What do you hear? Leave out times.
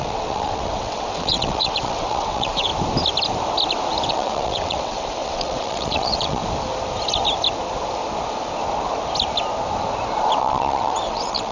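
Short, high, thin bird chirps come one after another throughout, over a steady rushing wind noise on the nest-cam microphone.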